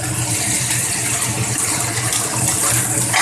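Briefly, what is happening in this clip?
Chicken frying with garlic in oil in a wok.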